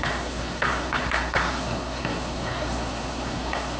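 Chalk tapping and scratching on a blackboard as letters are written: a quick cluster of short, sharp taps in the first second and a half, then a faint scratch and one more tap near the end.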